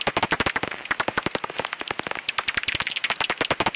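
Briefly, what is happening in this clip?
Japanese house bat (Pipistrellus abramus) calls.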